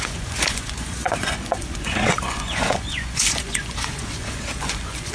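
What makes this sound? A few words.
cooking pot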